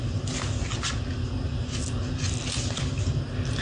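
Board-book cardboard pages being handled and turned, giving a few faint clicks and taps over a low steady room hum.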